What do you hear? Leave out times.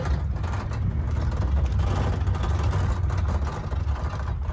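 Flatbed truck running as it drives along, a steady low engine rumble with road noise.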